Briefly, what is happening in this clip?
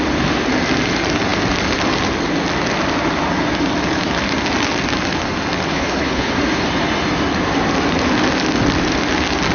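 Steady noise of a Boeing 747-400 jumbo jet being pushed back on a wet apron, mixed with the hiss of rain.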